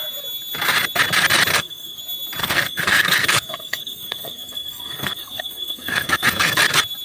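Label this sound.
hand saw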